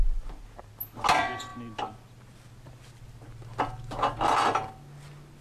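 A sharp metallic clang with a ringing tail about a second in, from the steel log clamp and bed of a Woodland Mills sawmill being worked. Near the end come a scraping rush and a thump as the red cedar cant is turned over on the bed.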